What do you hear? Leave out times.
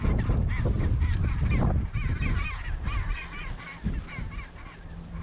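Chinstrap penguins calling: a quick, overlapping run of short, repeated rising-and-falling honking calls.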